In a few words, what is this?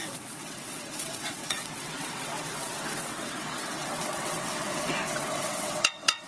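griddle cooking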